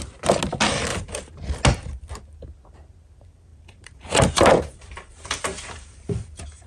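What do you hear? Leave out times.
Hands rummaging among stored objects, giving irregular knocks, thunks and rubbing as things are shifted and a model car is pulled from a metal bin.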